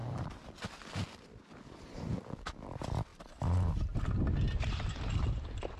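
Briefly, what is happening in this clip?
Hard, crusty snow crunching and scraping as a compact shovel digs out chunks and packs them around a buried trap, in many irregular crunches and knocks.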